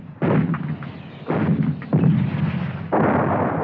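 Artillery fire: four heavy booms in irregular succession, each sudden and dying away, the last one loudest and with the longest tail.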